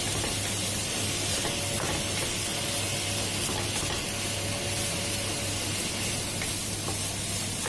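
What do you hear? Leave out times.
Diced celery, onion and carrot sizzling in a frying pan, with a wooden spatula stirring and scraping through them, over a steady low hum.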